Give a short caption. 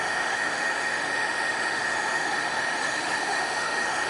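Handheld craft heat tool running continuously, its fan blowing hot air with a steady whine, drying wet watercoloured paper.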